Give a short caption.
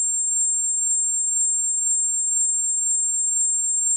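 Steady, unbroken 7424 Hz sine-wave test tone: a single high-pitched whistle held at a constant level.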